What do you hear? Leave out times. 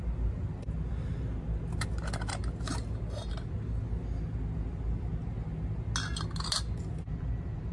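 Stainless steel camping pot and lid clinking and clattering a few times.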